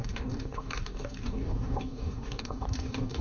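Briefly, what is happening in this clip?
Water heard by an underwater camera: a muffled, steady rushing rumble with many short clicks and crackles scattered through it.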